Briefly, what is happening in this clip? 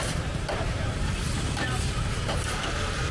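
Knife chopping shawarma meat in a metal pan.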